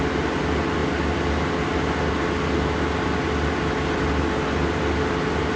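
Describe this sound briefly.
Stationary diesel railcar train idling at the platform: a steady, loud engine and air-conditioning hum with a constant mid-pitched whine and a pulsing low rumble.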